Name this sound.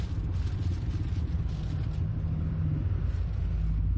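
traffic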